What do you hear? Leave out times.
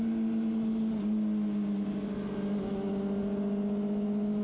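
Honda CBR600RR inline-four engine running at highway speed over wind and road noise.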